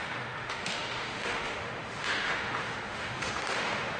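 Ice hockey play: skate blades scraping the ice in short hissing strokes, with several sharp clacks of sticks and puck and a few thuds.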